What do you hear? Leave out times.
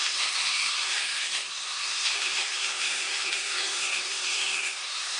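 Angle grinder with a thin cutting disc running and cutting into the perforated sheet-metal panel of a glycol chiller, trimming back a cut-out: a steady high whine over a harsh grinding hiss.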